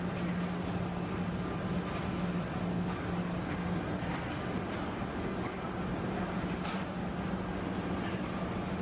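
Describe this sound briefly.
Woodworking machinery running with a steady hum over a constant wash of exhibition-hall noise, with scattered light clicks.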